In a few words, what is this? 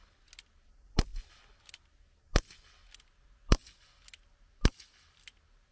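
air pistol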